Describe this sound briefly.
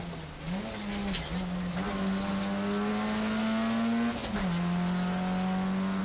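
Peugeot 106 rally car engine driven hard, heard from inside the cabin. The revs climb steadily in each gear and drop sharply at several gear changes, with brief lifts off the throttle in between.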